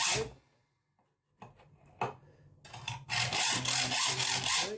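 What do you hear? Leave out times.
Hand hacksaw cutting teeth into a steel saw plate, guided through the slot of a saw-tooth cutting jig.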